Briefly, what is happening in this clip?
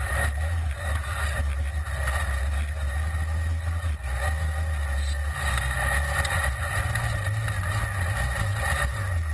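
Side-by-side UTV's engine running under way over a rough dirt trail: a steady low drone that rises and falls a little with the throttle, heard from inside the open cab, with a few short knocks and rattles from the bumps.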